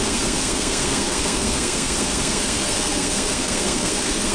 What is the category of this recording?
Soundscapes > Nature